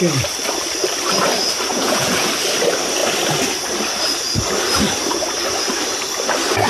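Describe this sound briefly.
River water sloshing and trickling as someone moves through it, with a few small knocks and splashes.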